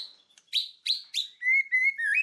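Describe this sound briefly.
White-rumped shama singing vigorously: a varied run of clear whistled notes, quick rising sweeps and fast rattling trills, in phrases broken by short pauses.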